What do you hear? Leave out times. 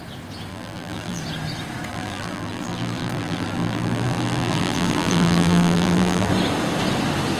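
Street ambience: a steady wash of traffic noise.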